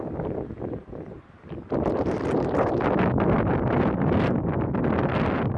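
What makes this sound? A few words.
wind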